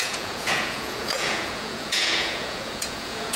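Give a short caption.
Engine-assembly-line work noise: metal parts and tools giving several sharp clicks and taps.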